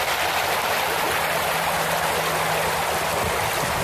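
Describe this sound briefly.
Shallow creek water babbling steadily over rocks and stones.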